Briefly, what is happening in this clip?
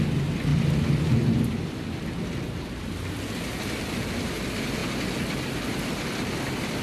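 Heavy thunderstorm downpour, rain hissing steadily on the ground and cars.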